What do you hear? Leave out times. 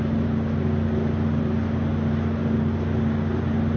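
Boat engine running steadily: a constant low drone with no change in speed.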